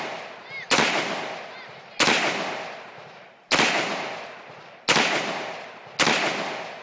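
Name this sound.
rifle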